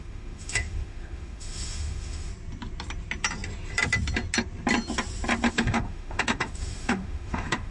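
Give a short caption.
Battery hold-down bracket being fitted back at the base of a car battery.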